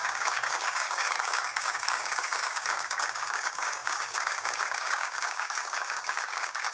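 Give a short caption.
A roomful of mission controllers applauding, many hands clapping together.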